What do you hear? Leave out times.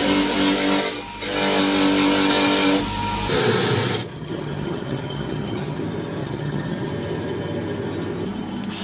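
Abrasive scraping and rubbing on the rusty steel of an old cleaver during rust removal, in several long loud stretches.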